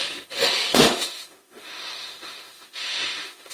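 Rustling and shuffling as someone moves about handling a small toy car on a carpeted floor, with one sharp knock about half a second in.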